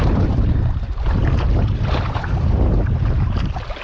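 Wind buffeting the microphone in a steady low rumble, with small waves lapping at the shore underneath.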